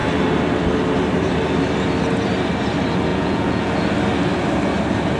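Steady low mechanical rumble with a faint unchanging hum, like distant engines or traffic.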